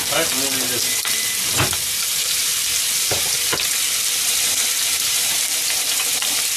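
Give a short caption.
Pork belly and vegetables sizzling in oil in a frying pan over high heat, a steady hiss, with scattered clicks of plates and utensils.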